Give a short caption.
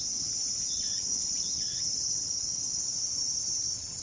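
A steady, high-pitched outdoor insect chorus whose pitch and texture change abruptly a few times.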